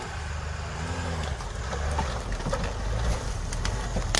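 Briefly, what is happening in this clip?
Lada Niva's engine running in the mud, revving up a couple of times with rising pitch as the car crawls forward.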